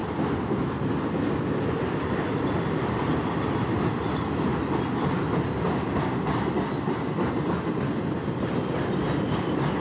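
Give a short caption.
Freight train flatcars rolling past: a steady, loud rumble of steel wheels on rail.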